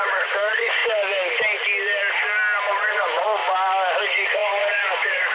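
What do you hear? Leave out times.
Voices of other stations coming in over a CB radio tuned to channel 36 (27.365 MHz), thin and narrow-sounding over a constant bed of static hiss.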